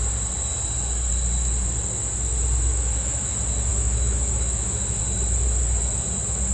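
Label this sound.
insects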